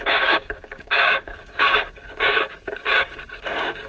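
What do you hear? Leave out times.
A turkey slate (pot) friction call played as a hen yelp series.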